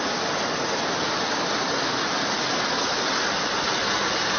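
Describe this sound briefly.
Machinery of a nonwoven needle-punching line running.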